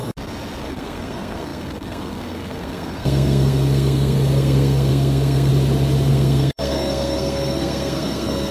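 CH-53E Super Stallion heavy-lift helicopter's three turboshaft engines and rotors running: a steady noisy drone, cut off abruptly three times into separate stretches. It is loudest in the middle, from about three seconds in, where a strong low steady hum joins it.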